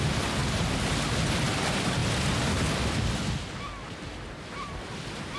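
Sea surf washing and breaking over rocks, a steady rush of water. About three and a half seconds in it drops to a quieter outdoor background with a few short bird calls.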